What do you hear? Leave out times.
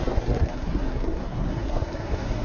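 Motorcycle engine running as the rider speeds up to about 30 mph on a dirt track, with a heavy, fluctuating low rumble.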